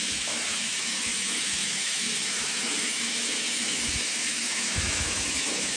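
Washroom sink tap running steadily, with water splashing into a ceramic washbasin over hands rinsed under it.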